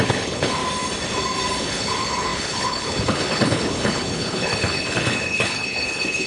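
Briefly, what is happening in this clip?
Cars of a slow CSX freight train rolling over a track crossing, their wheels clacking over the rail joints in an irregular stream of knocks. Thin steady wheel squeals come and go.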